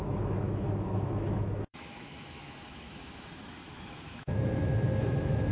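Steady low road rumble inside a car driving on a motorway. It cuts abruptly at about two seconds to a quieter steady noise, then at about four and a half seconds to the loud steady drone of a jet airliner's cabin and engines, with a faint steady whine above it.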